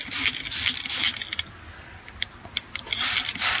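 Hand-pumped trigger spray bottle being squirted in several quick hissing sprays in the first second and a half, then once more shortly before the end.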